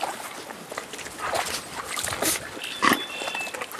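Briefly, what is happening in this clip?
Dogs making short, scattered sounds as they move about through grass and shallow water, amid irregular small scuffles and knocks.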